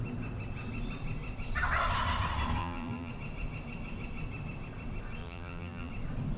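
A wild turkey gobbler gobbles once, a loud rattling gobble about one and a half seconds in that lasts about a second. A long, high, steady trill runs faintly behind it.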